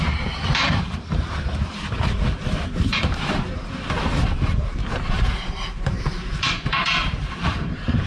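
Short knocks and scrapes of hands and a tool working inside a tractor rear tyre against its steel rim. The sharpest knock comes about half a second in and a quick cluster comes near the end, over a steady low background hum.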